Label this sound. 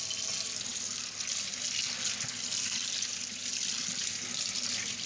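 faucet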